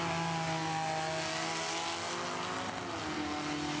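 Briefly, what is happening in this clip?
Two drag cars, one a Ford Thunderbird, under full throttle after the launch.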